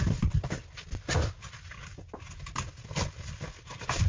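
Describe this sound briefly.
Cardboard boxes and juicer parts being unpacked by hand: irregular knocks and thumps as boxes and parts are set down on a wooden worktop, with packaging rustling and cardboard flaps scraping in between.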